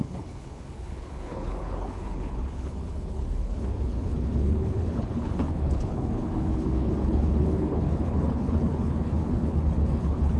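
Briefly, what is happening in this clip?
Engine and tyre road noise heard inside a moving Honda Civic's cabin.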